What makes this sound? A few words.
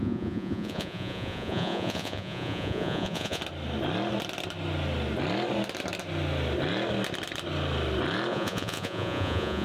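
car engine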